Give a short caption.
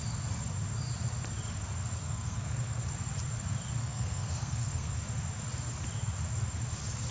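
Outdoor ambience: a steady, high-pitched insect drone over a constant low rumble.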